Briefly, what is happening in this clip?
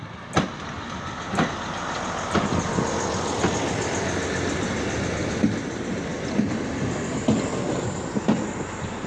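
WM-15A track maintenance motor trolley with a flatbed wagon passing at low speed while shunting.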